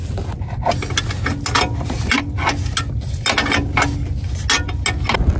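Metal hand tools clicking and clinking irregularly while working on the engine-mount bolts of a Mercedes W124 E320, with some clicks coming in quick clusters, over a faint steady low hum.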